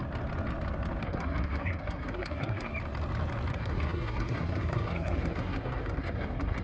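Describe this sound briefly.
Anchor windlass hauling in the anchor chain: a steady motor rumble with rapid, evenly spaced clicks as the chain links run over the windlass.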